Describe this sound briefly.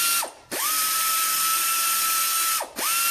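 Pneumatic air ratchet driving a bolt on a riding-mower hydrostatic transaxle's bracket.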